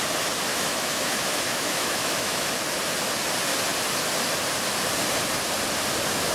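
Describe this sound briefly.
Flood-swollen river water crashing down rapids and a waterfall, a steady loud rushing noise with no letup.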